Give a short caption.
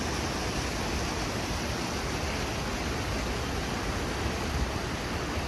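River water rushing over a low concrete weir and small stone cascades, a steady full rushing noise.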